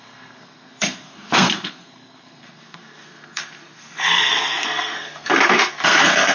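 A door clicks and shuts with a sharp knock, then a few seconds later comes rustling and a quick run of loud clacks.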